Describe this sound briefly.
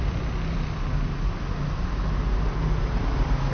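Road traffic going by on a city street, a steady low rumble.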